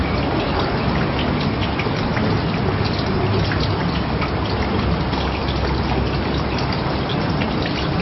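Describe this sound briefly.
Water trickling steadily, with small irregular drips.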